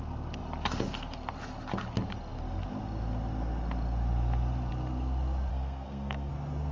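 Steady low mechanical rumble, like an engine running at a distance, with a quick cluster of sharp clicks between about a half and two seconds in.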